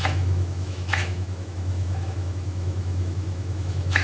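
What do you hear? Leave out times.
Serrated kitchen knife slicing a tomato on a plastic cutting board: about ten short, sharp taps as the blade cuts through and meets the board, spaced irregularly, over a steady low hum.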